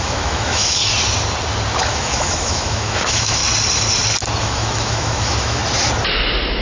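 Small birds chirping on and off over a steady low rumble, with one sharp click about two-thirds of the way in.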